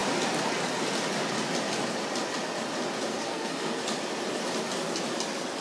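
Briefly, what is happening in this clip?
Bachmann model train rolling along its track.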